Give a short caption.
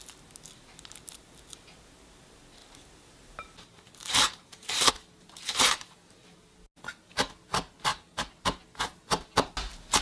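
Kitchen knife mincing red onion on a wooden cutting board.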